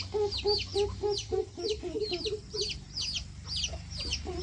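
Greater coucal's deep 'coop-coop' hooting call, imitated by mouth through cupped hands: a fast run of about five hoots a second that breaks off midway and resumes near the end. Another bird's high chirps repeat throughout.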